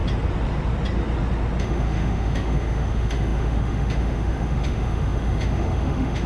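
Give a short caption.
Diesel switcher locomotive running as it rolls slowly along the track.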